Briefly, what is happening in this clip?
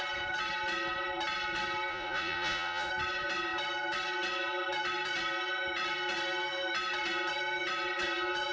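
Church bells hung on wooden yokes being swung full circle by rope, each swing ringing out over the hum of the previous strokes.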